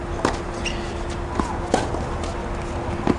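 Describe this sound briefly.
Tennis ball being played on a clay court: about ten scattered sharp knocks from ball bounces and racket strikes as a point is served and rallied, two of them louder than the rest. A faint steady hum runs underneath.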